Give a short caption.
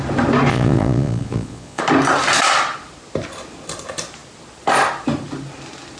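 Small objects being handled in a small tiled room: a few separate bouts of rustling and light clattering.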